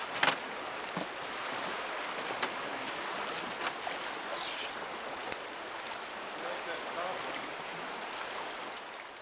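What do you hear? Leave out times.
River current rushing steadily past a small boat.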